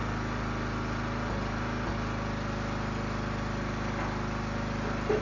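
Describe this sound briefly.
Engine of a Huskee 35-ton log splitter running steadily, with a few sharp knocks of ash firewood being split and handled.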